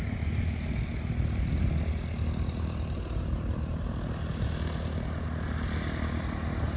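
Single-engine propeller light aircraft taxiing: its piston engine and propeller running at low taxi power, a steady low throbbing rumble that starts abruptly just after the beginning.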